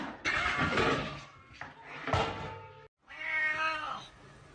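Two cats tussling, with loud noisy scuffling bursts. The sound cuts out for a moment about three seconds in, then a cat gives one drawn-out meow lasting about a second.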